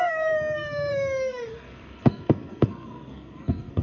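A long, high wail slides down in pitch and fades out before two seconds in. Then distant fireworks burst in five sharp bangs.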